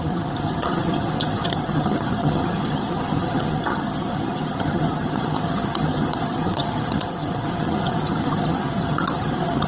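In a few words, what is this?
dog chewing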